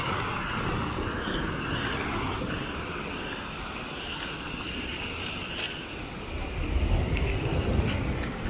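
Sea waves washing and splashing against a concrete pier, with wind on the microphone. The low rumble swells about seven seconds in.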